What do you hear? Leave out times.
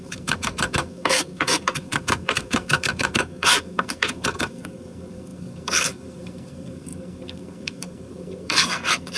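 Chef's knife chopping and mincing garlic on a cutting board.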